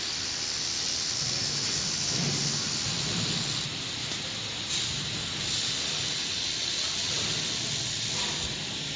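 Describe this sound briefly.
Handheld laser welder welding sheet steel.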